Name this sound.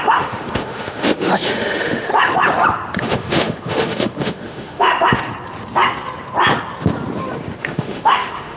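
dog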